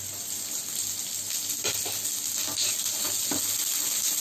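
Chopped onions sizzling in a little hot olive oil in a non-stick frying pan, with a wooden spatula scraping and tapping against the pan a few times as they are stirred.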